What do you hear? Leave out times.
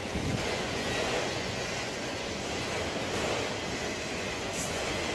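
Freight train of enclosed autorack cars rolling past, a steady noise of wheels running on the rails.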